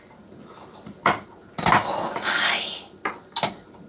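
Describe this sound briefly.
A metal spatula scraping and clinking against a glass baking dish while serving soft bread pudding onto a plate: several short clinks and scrapes.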